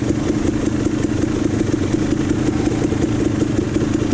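KTM 300 XC's single-cylinder two-stroke engine running steadily at low revs, with the fast, even crackle of its firing.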